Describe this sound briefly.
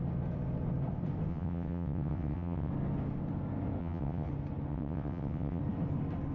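A JR Shikoku 2000 series diesel train heard from inside the passenger car. The diesel engine drones under power, its pitch rising a little.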